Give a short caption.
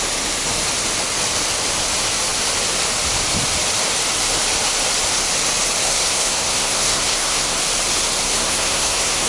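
Waterfall cascading down a rock face.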